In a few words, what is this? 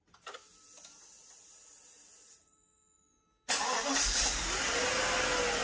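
car engine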